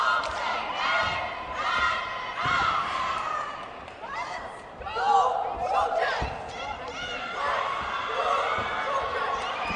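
Cheerleading squad shouting a cheer together over crowd noise, with occasional thuds from stunts and stomps on the mat.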